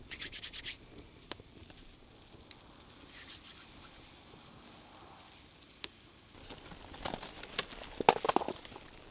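Wood fire in an open fire pit crackling, with scattered sharp pops and clicks, and a stretch of rustling and shuffling near the end.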